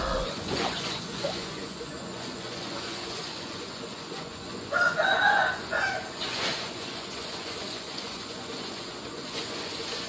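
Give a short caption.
Pond water splashing and sloshing as a koi is caught, with a rooster crowing.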